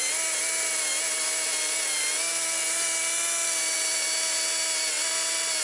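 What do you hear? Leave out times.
Stihl MSA 200 battery-powered chainsaw cutting into a large oak log. Its electric motor and chain make a steady whine whose pitch dips and wavers as the chain loads up in the cut.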